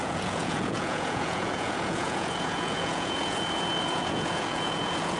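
Steady low drone of ship engines with the wash of water and some wind on the microphone; a thin high-pitched whine is held through the second half.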